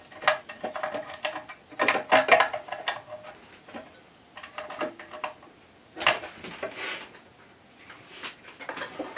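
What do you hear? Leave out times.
Metal clicks and scrapes as the cover is fitted back onto a DML305 lathe headstock and its screws are turned in with a hand tool.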